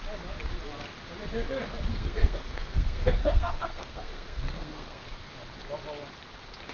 樹梅坪古道, 新北市瑞芳區 - Entrance to the ancient trail
Entrance to the ancient trail
Sonu PCM D100 XY
Ruifang District, New Taipei City, Taiwan, November 2018